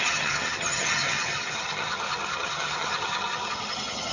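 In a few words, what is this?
wood lathe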